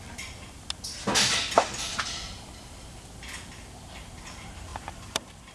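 Sharp metallic clicks and clinks of hand tools and engine parts being handled, with a louder scraping rustle about a second in that lasts under a second.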